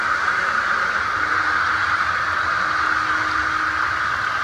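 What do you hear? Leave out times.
Steady rushing of foaming water from indoor pool jets.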